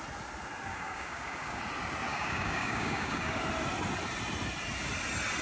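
A Learjet's jet engines whining as it comes in to land, the sound growing steadily louder as the plane approaches.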